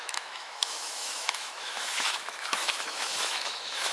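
Footsteps through long grass and leafy meadow plants: a steady, fairly faint rustle with a few sharp clicks scattered through it.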